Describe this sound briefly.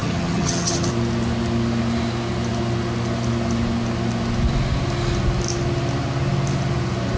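A steady low hum with a few faint steady tones above it, with scattered light taps and clicks from kittens scampering and pouncing on a tile floor.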